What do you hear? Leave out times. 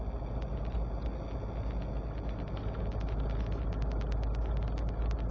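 Road and engine noise inside a moving vehicle's cabin.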